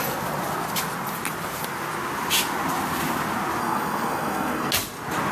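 A car door of a classic Ford Mustang shut with one sharp thump about five seconds in. Lighter clicks and knocks come before it, over a steady background hum.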